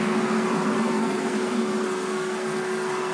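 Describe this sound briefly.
Steady hiss of room and microphone noise.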